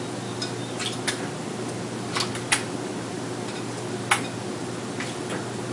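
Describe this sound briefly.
Quaker parakeets bathing in a shallow water dish: a handful of faint, sharp ticks and small splashes.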